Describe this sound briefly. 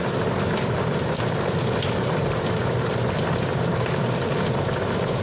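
Heavy rain falling steadily.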